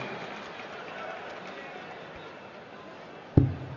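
Low background noise dies away, then a single sharp thud near the end: a steel-tip dart striking a bristle dartboard.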